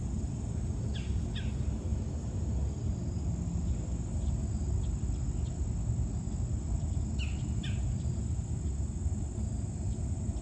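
Open-field ambience: a steady, thin, high-pitched insect drone over a low rumble. A bird gives short paired chirps about half a second in, again about seven seconds in, and once more at the very end.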